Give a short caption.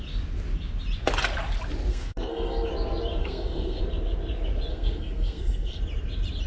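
Small birds chirping again and again over a steady low outdoor rumble.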